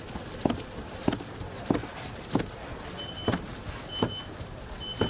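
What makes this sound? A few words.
knocking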